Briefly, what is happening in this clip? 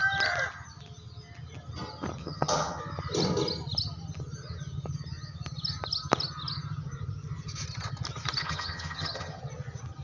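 Birds calling.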